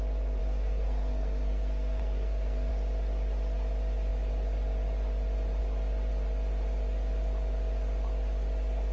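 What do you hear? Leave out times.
Steady electrical hum: a deep, unchanging drone with a few higher steady tones over it and a faint hiss.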